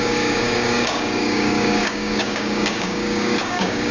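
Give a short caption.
Hydraulic tube bender working an exhaust tailpipe: a steady hum from the machine.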